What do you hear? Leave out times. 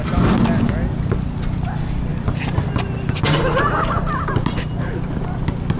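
A basketball bouncing on an outdoor hard court, with shoes on the court, giving irregular short knocks.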